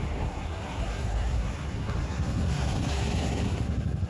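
Low rumble of a nearby vehicle engine mixed with wind buffeting the microphone, growing louder toward the end.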